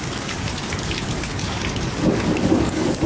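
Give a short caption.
Steady rain pouring down during a thunderstorm, with thunder rumbling underneath.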